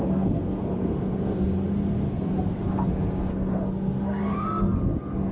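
Wind and rushing water on a banana boat towed at speed, over the steady drone of the towing speedboat's engine. Short high voices of the riders rise and fall about four and a half seconds in.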